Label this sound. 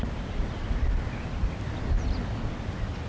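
grebe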